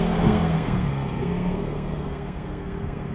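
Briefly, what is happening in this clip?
Street traffic.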